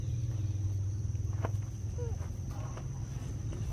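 Steady high-pitched insect drone, like crickets or cicadas, over a low rumble, with a single sharp click about one and a half seconds in and a faint short chirp just after.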